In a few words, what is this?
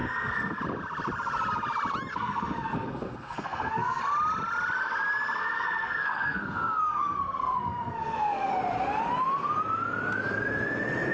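siren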